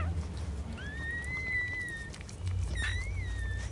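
Newborn puppies crying: two long, high-pitched squealing cries of about a second each, the first beginning about a second in and the second just before three seconds in. The crying is the puppies' hunger.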